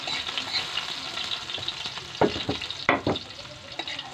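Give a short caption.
Pork, garlic and onion sizzling in a wok as the onion goes in and is stirred, with a few sharp clicks from the stirring.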